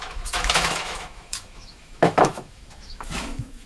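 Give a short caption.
Knife and hands working roasted meat on a foil-covered table: brief rustles and scrapes.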